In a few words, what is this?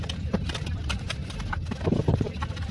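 trowel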